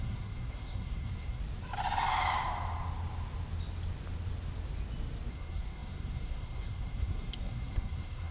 We kept our distance as we followed the cranes to the other side of the field. It was great to hear how the surrounding trees created a natural auditorium sound for this sandhill crane's call.
WLD, Grass Lake Sanctuary, phonography, field recording, birds, sandhill crane, Tom Mansell